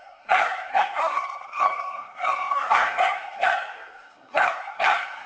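Several small dogs and puppies in a shelter kennel barking and yipping over one another, sharp high barks about twice a second, with a short lull around four seconds in.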